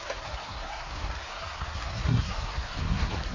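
Water running through a breach in a beaver dam, with sloshing and splashing as a large body-grip trap is lowered into the shallow water by a man wading; the splashes get heavier in the second half.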